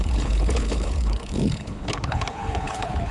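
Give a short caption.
Electric mountain bike ridden over a trail: wind rumbles on the microphone while the bike rattles and clicks over rough ground.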